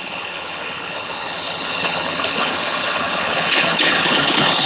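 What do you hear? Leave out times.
Hand-built live-steam mill engine (3-inch bore, 4-inch stroke, flyball governor) running on steam from its boiler, its exhaust beating in a rapid, even rhythm.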